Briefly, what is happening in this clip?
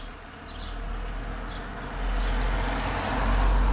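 A motor vehicle passing by.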